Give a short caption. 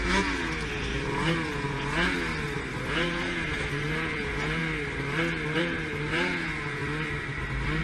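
Snowmobile engine running, its pitch rising and falling again and again with the throttle.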